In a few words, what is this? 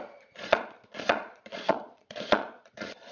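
knife chopping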